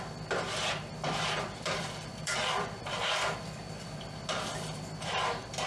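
Plastic slotted spatula scraping and stirring eggs and vegetables in a nonstick frying pan, in repeated short strokes about one or two a second.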